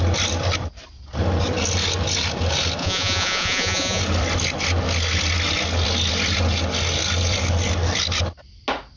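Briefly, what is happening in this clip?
DEWALT scroll saw running, its blade cutting through a wooden sign board with a steady rasping whir over a motor hum.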